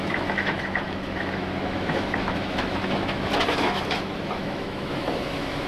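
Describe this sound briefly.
Hitachi Zaxis 470 LCH excavator's diesel engine running steadily under working load, with a hydraulic whine that comes and goes. Scattered crunches and knocks from the bucket digging soil and dumping it into a truck are heard throughout.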